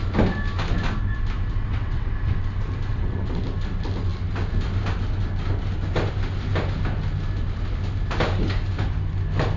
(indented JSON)
{
  "title": "elevator Artilleria, Valparaíso, Chile - elevator ride",
  "date": "2015-11-24 14:40:00",
  "description": "ride in one of the many elevators of Valparaiso, at Artilleria.",
  "latitude": "-33.03",
  "longitude": "-71.63",
  "altitude": "27",
  "timezone": "America/Santiago"
}